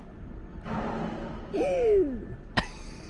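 A person's cough about one and a half seconds in: a short noisy burst ending in a voiced sound that rises and falls. A sharp click follows near the end.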